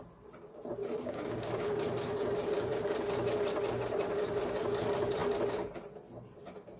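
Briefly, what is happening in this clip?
Kenmore 385.19606 computerized sewing machine stitching a decorative lettering pattern: a few light clicks.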